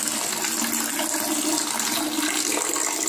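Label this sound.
liquid stream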